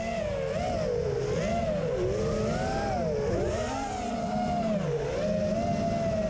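Racing quadcopter's Emax 2205 2600KV brushless motors and Dalprop propellers whining, heard from a camera mounted on the drone itself. The pitch swoops up and down continually as the throttle changes through fast turns.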